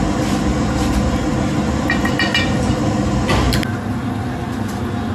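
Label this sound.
cooking utensils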